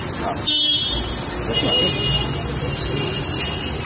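A metal bell struck about a second in, ringing briefly with several high tones, then a thinner steady high ring through the second half, over crowd chatter.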